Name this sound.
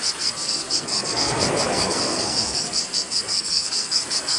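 waves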